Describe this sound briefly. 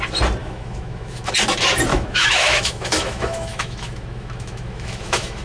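An RV refrigerator's ammonia absorption cooling unit being wrenched free of its foam-insulated cabinet: a quick run of cracks, knocks and creaks.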